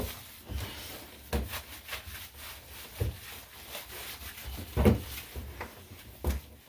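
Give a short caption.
Hands scrubbing shampoo lather into a wet dog's coat: wet rubbing and squishing, broken by irregular soft thumps.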